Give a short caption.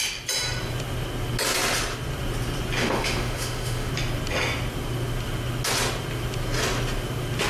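Steel automatic-transmission parts, the clutch drum and overdrive hub, clinking and knocking against each other and the bench as they are handled. About seven sharp metallic clinks, irregularly spaced, each with a brief ring.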